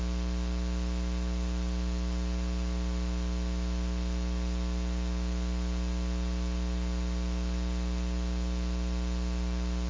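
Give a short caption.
Steady electrical mains hum with a low buzz and its overtones over constant static hiss, with no change or other sound.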